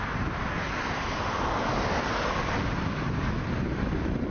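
Wind buffeting the camera's microphone: a steady, loud rumbling roar with a fluttering low end.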